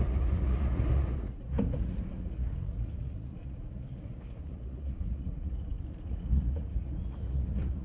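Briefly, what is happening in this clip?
Steady rumble of wind buffeting and tyre noise picked up by a bicycle-mounted camera's microphone while riding on a paved bike path, with a faint steady high hum.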